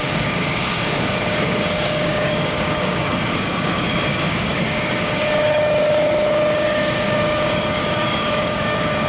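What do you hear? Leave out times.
Automatic CNC wood-turning lathe running, its motors whining at several steady pitches that come and go over a loud noise of wood being cut and sanded.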